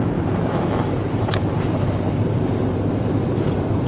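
In-cabin drone of a 1989 Audi Coupé GT with its 2.2-litre five-cylinder engine, cruising at motorway speed: a steady mix of engine, tyre and wind noise. One short click about one and a half seconds in.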